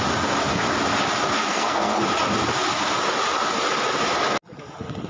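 Typhoon-force wind blasting the phone's microphone as a loud, steady roar. It cuts off abruptly near the end, leaving a much quieter rush of wind and rain.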